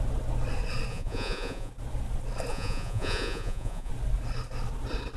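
A person breathing close to the microphone, short breaths coming in pairs every second or two, over a steady low hum.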